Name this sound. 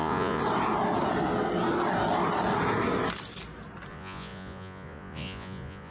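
torch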